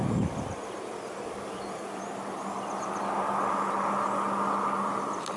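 Steady insect buzzing that swells a little near the middle, over an even low hum. There is a brief low rumble at the very start and one sharp click about five and a half seconds in.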